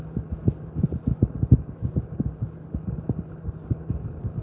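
A dog licking and nibbling at its hind leg: a quick, irregular run of soft low thumps, several a second, over a steady low hum.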